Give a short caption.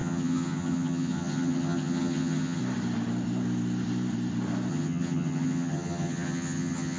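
Pressure washers spraying water onto a car's bodywork and wheels: a steady hiss of spray over a constant engine drone.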